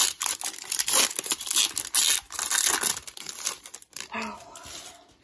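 The foil wrapper of a 2004 Topps Chrome football card pack being torn open and crinkled by hand, a dense run of irregular crackling rustles that dies away about five seconds in.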